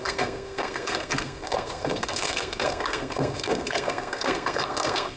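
Metal foil duct tape being wrapped and pressed around a flexible aluminium duct at its collar joint: a run of irregular crinkling and crackling, with quick clicks from the foil and the ribbed duct.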